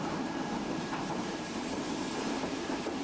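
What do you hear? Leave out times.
Tram running along the track, heard from inside the car: a loud, steady rumble of wheels on rail, broken by a handful of sharp clicks over the rail joints.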